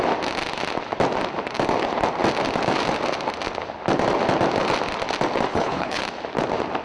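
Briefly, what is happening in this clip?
Fireworks going off.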